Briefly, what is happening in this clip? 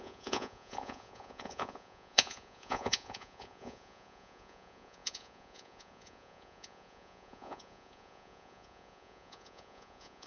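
Irregular small clicks, taps and rattles of parts and fasteners being handled and fitted back together while the OnStar module housing is reassembled.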